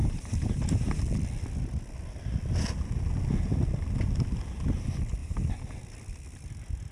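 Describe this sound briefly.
Mountain bike descending a dirt trail, heard from a camera on the bike: a dense low rumble of tyres and wind on the microphone, with the bike rattling and knocking over bumps.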